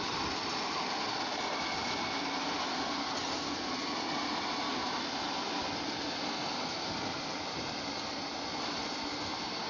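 A stone-cutting machine running steadily, giving a loud, continuous mechanical noise with no breaks.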